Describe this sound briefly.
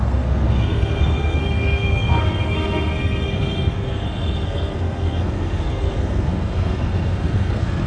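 Vehicles and tractors driving past slowly with a low engine rumble, sounding their horns again and again.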